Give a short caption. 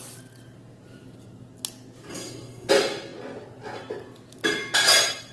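A few short clatters from a metal basin being handled on a table.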